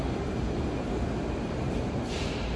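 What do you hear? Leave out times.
Steady loud mechanical rumble and hiss of machinery running.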